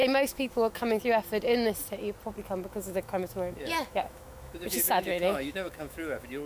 Walk Three: Living in Efford